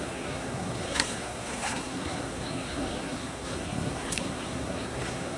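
Shallow river water swishing and lapping as a mesh hand net on a bamboo pole is swept through it, with a few sharp clicks, the loudest about a second in.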